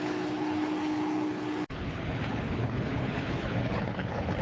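Speedboat engine running at speed with a steady drone, over rushing water and wind. About one and a half seconds in it cuts off abruptly and is replaced by wind buffeting the microphone.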